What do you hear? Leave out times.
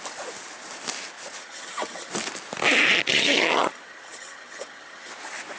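Zipper on an armchair's fabric seat-cushion cover being pulled open.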